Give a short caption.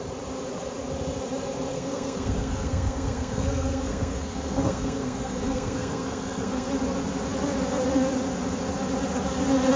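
A freshly caught swarm of honey bees buzzing steadily at the entrance of a wooden nuc box they have just been shaken into.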